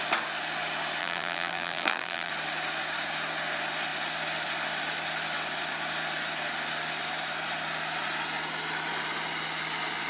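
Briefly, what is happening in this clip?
TimberKing 2000 band sawmill running steadily, its bandsaw blade sawing lengthwise through a cant of blue quandong (Elaeocarpus grandis) over the engine's drone.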